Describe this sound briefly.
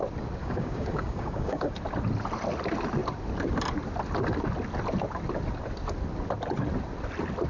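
Small waves lapping and slapping against the hull of a small boat rocking on choppy water, with wind on the microphone: a steady wash broken by frequent small irregular knocks.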